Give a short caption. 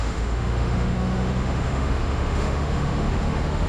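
MSRTC bus engine running on the road, its note rising and shifting a few times.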